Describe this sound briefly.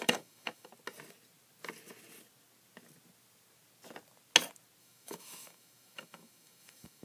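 Handling noises of small plastic toy figures and paper props being moved on a surface.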